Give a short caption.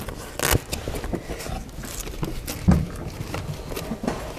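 Foil-faced heat-insulating sleeve crinkling and its Velcro closure ripping and pressing as it is wrapped around a line by hand.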